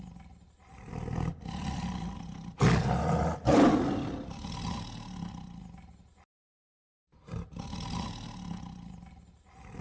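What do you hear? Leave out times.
Tiger roaring and growling in a run of several calls, the two loudest close together late in the run. After a brief silence the same run of roars is heard again.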